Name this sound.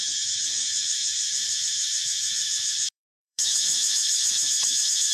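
insects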